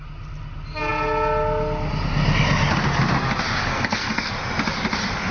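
Train horn sounds one steady chord for about a second, about a second in. Then comes the loud rumble and rush of a diesel-hauled passenger train passing close by, with the wheels clicking over the rail joints.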